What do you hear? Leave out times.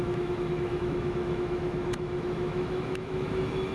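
Jet engines of a regional airliner whining steadily at taxi power, heard from inside the cabin as a constant hum with a steady tone over rushing noise.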